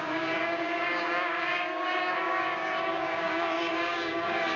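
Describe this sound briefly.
Several O-500 class racing powerboats' outboard engines running at high revs, their tones overlapping and slowly rising and falling in pitch as the boats pass and turn.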